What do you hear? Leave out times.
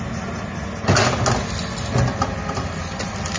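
Komatsu hydraulic excavator's diesel engine running steadily while the boom and bucket work through brush, with sharp knocks and cracks now and then.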